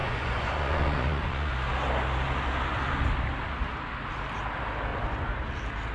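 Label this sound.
inline skates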